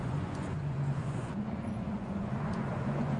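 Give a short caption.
A motor vehicle engine running at low revs, its note shifting up and down a few times, over a steady outdoor noise.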